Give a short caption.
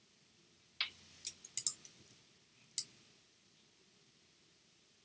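Computer mouse clicking.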